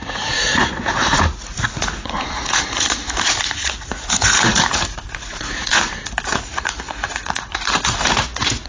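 Crimped foil wrapper of a baseball card pack being pulled out and torn open by hand: a run of sharp crinkles and rips, loudest about halfway through.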